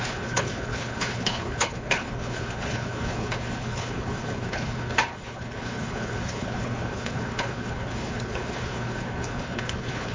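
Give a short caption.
Eggs frying in oil in a nonstick skillet, sizzling steadily, while a slotted spatula scrapes and taps against the pan now and then.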